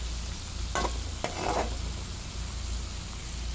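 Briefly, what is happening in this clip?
Chicken, sausage, onion and chili sautéing in oil in a metal pan, sizzling steadily.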